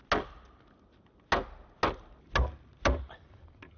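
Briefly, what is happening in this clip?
A wooden baton striking the spine of a fixed-blade knife to drive it across a small log (cross batoning). There are eleven sharp wooden knocks in bunches of three, one, four and three, with short pauses between.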